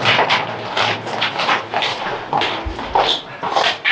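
Footballers clapping their hands and shouting short calls of encouragement in a block-walled corridor. The claps and calls are scattered, a few a second.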